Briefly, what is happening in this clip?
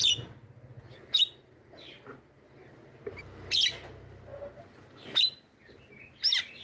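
Javan myna calling.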